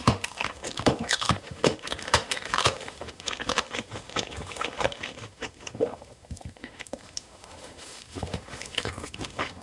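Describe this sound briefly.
Close-miked eating sounds of a person biting and chewing roasted chicken wings coated in spicy Buldak sauce: wet, sticky mouth clicks and smacks in a dense, uneven stream.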